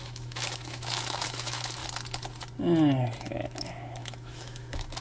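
Clear plastic parts bag crinkling as a hand rummages in it and pulls out Lego pieces, with a short wordless vocal sound, like a falling hum, about two and a half seconds in.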